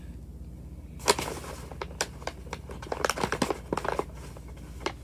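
Paper bag crinkling and rustling as a hand rummages inside it, in a run of sharp, irregular crackles that starts about a second in.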